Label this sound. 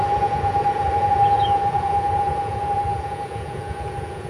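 turboprop airliner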